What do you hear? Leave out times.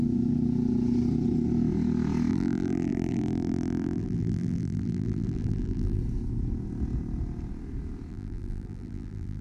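Road traffic on a waterfront street.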